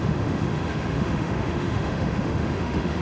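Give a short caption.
Coal hopper cars of a long freight train rolling past at close range: a steady rumble and clatter of steel wheels on the rails, with a faint high steady whine.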